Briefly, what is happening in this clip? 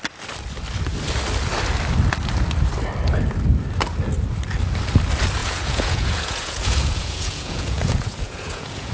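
Footsteps pushing through a dry sorghum field, stalks and seed heads brushing and rustling against clothing as a hunter stalks in close.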